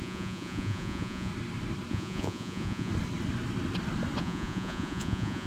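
Car driving slowly, a steady low rumble of engine and tyres.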